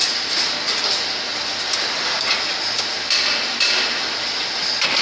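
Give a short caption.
Foundry work noise by a tilting crucible furnace.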